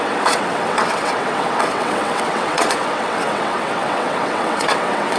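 Light metal clicks and taps as locking pliers gripping a knife blade knock against the metal pan of quenching oil, about six at uneven intervals, the sharpest about three seconds in, over faint steady hiss.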